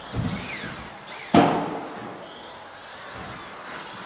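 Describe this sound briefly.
Electric RC off-road car running on an indoor carpet track, its motor whine rising and falling with the throttle over the hiss of tyres on the surface.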